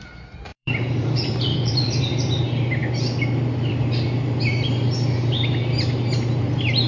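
Dawn birdsong: many songbirds chirping and trilling at once, starting about a second in after a brief silence, over a steady low hum.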